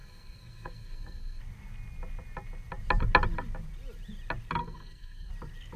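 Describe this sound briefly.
Small waves lapping against a fishing kayak's hull in a breeze, with scattered light clicks and knocks.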